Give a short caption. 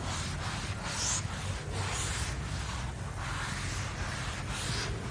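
Chalk scratching on a blackboard as figures are written: a series of short, scratchy strokes with brief pauses between them, over a steady low room hum.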